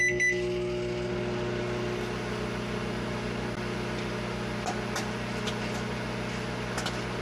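Microwave oven keypad beeping three short times, then the oven running with a steady electrical hum. A little past halfway a few sharp pops come from an egg with a pin-hole in its shell sputtering as it heats.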